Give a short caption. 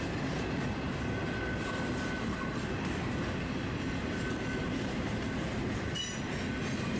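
Freight train of intermodal well cars rolling past at close range: a loud, steady rumble of wheels on rail with clacking over the joints and a faint, thin high squeal from the wheels.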